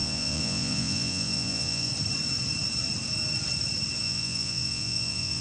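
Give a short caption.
Steady, high-pitched drone of cicadas, an even whine held throughout, over a low rumbling background noise.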